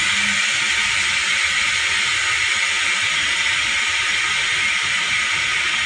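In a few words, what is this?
autoclave exhaust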